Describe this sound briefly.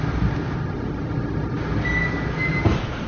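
Inside a Vienna U-Bahn U1 train at a station stop.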